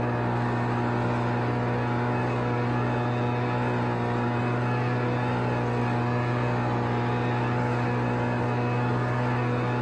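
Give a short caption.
Homelite Mighty Lite 26BP backpack blower's two-stroke engine running at a steady speed and even pitch while blowing, on a newly replaced carburetor adjusted to run right.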